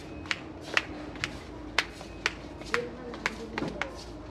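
Footsteps slapping on a concrete floor at a walking pace, about two sharp slaps a second, over a steady low hum with faint voices in the background.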